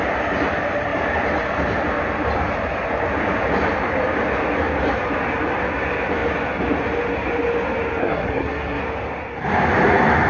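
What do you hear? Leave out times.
Vancouver SkyTrain car running at speed on its elevated guideway, heard from inside the car: a steady rumble of wheels on rail with a steady hum from the linear induction motor drive.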